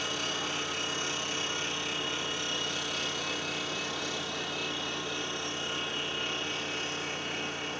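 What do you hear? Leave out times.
Heavy diesel earthmoving machinery running steadily, the engine note held constant with a steady whine above it.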